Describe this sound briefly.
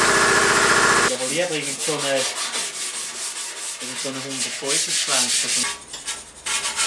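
Abrasive pad (Scotch-Brite) being rubbed by hand over a sandblasted steel Vespa body panel, scuffing it before priming.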